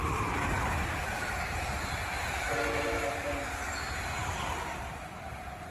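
An Amtrak Acela high-speed trainset passes at speed and runs away into the distance, a loud rush of wheels on rail that fades steadily. About three seconds in, a train horn sounds for about a second.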